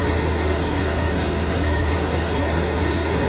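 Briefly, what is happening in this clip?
Small airbrush compressor motor running with a steady hum.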